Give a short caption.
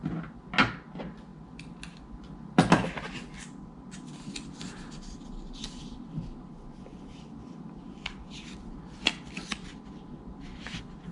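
Small plastic packaging bags and a sheet of double-sided adhesive pads handled by hand: crinkling and rustling with scattered light clicks.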